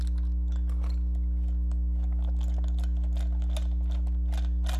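Socket ratchet clicking in quick irregular runs as a nut is undone on a 3D-printed gear shaft, with small clicks of plastic and metal parts being handled. A loud steady electrical hum runs underneath and is the loudest sound.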